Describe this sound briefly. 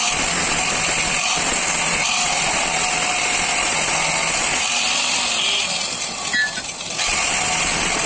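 Large corded angle grinder with an abrasive cut-off disc cutting into a steel truck suspension part: a steady, loud grinding with a strong high hiss.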